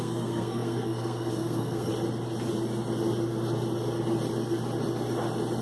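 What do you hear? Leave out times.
Vicente Terra etching press running under motor drive: a steady hum as the bed carries the felt blankets under the steel roller.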